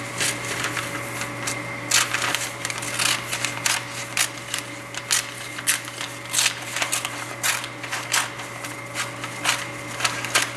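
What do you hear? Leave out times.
Scissors cutting printer paper: a long run of irregular snips, with a steady hum underneath.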